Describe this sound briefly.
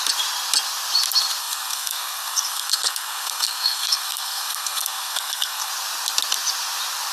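A tit pecking at a suet cylinder in a wire spiral feeder: irregular sharp taps and clicks in quick runs.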